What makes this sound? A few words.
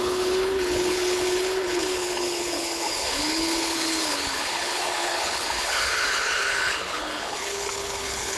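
toy motor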